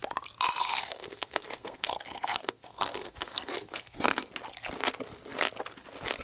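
Hard sugar-glaze shell of a candied cherry tomato tanghulu cracking as it is bitten and chewed: a loud crunch about half a second in, then a steady run of crunches and chewing.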